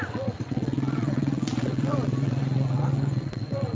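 A small engine running steadily at an even pitch, briefly dipping about half a second in, under the chatter of a crowd.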